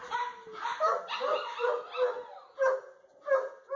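Kennelled shelter dogs barking repeatedly, about two barks a second in the second half, after a drawn-out cry in the first second.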